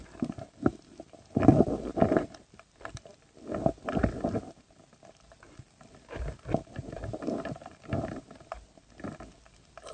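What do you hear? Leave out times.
Muffled underwater sound from a camera in a waterproof housing: irregular dull knocks and swishes as it is moved through the water by a diver, over a faint steady hum.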